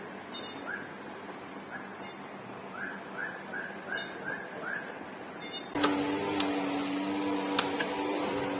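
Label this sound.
animal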